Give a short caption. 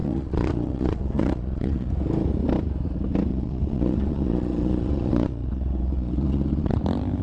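Yamaha Raptor 700R's single-cylinder four-stroke engine running under load on the trail through an aftermarket Monster exhaust, the note holding steady for most of the ride.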